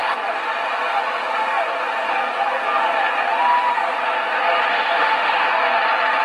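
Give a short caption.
Boxing-arena crowd noise from an old fight broadcast: a steady roar of many voices, heard thin through a TV speaker.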